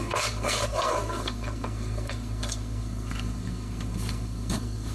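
Light irregular taps and clicks of a plastic rice paddle scooping cooked rice onto a banana leaf, several in the first second and sparser after, over a low steady hum.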